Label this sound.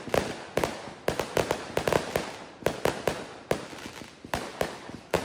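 fireworks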